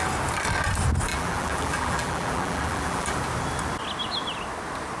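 A few knocks and a low thump in the first second or so as the cardboard-box set falls over, then faint outdoor background with scattered soft ticks. About four seconds in, a bird chirps briefly.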